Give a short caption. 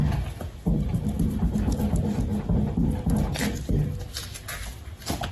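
Soft tearing and crinkling of fiberglass mat being pulled apart and handled by hand.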